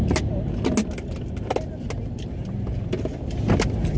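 Sharp clicks and light knocks of plastic food containers and lids being handled, four or five in all, over a steady low hum inside a car.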